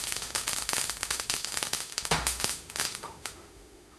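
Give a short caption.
Mustard seeds popping in hot oil in a small metal kadai.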